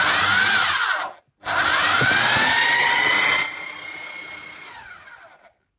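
Hammer drill with a chuck adapter and twist bit spinning without load. A short run that speeds up and stops, then a second run whose whine rises and holds steady for about two seconds before the power is cut and the drill winds down over the next two seconds.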